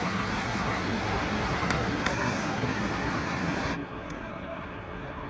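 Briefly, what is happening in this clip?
Steady rushing outdoor noise with no pitch or rhythm.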